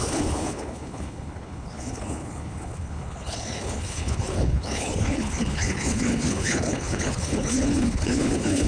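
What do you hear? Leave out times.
Traxxas E-Revo 2.0 RC monster truck's brushless electric motor whining, rising and falling in pitch again and again as the truck accelerates, slides and slows on sand paddle tyres, over a loud low rushing noise.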